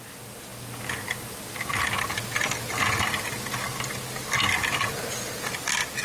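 Plastic wheels of a LEGO car rolling over a smooth hard surface as it is pushed back and forth, a light clicking rattle, with one sharp click near the end.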